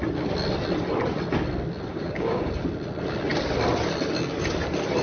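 A large antique horizontal stationary gas engine running steadily, with frequent clicks and knocks over its steady running.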